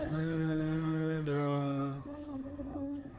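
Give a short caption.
Unaccompanied Orthodox liturgical chant.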